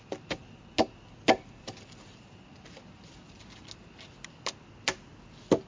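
Hatchet chopping into a log: a quick run of sharp, separate chops, a pause of about three seconds, then four more chops near the end.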